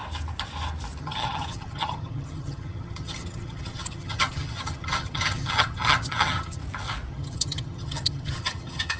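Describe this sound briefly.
Steel hex bolts being unscrewed by hand from a trailer tongue's jack mounting plate: many small, irregular metallic scrapes and clicks of threads and fingers on the bolts, over a low steady rumble.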